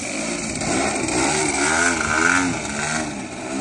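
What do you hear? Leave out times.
Piped ZDZ 90 two-stroke gas engine on a large radio-controlled Extra 330, turning a 28×9.5 propeller in flight. Its note rises and falls several times as the plane passes and changes throttle.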